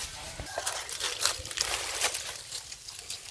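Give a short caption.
Dry leaf litter rustling and crackling in irregular bursts as monkeys forage and move through it.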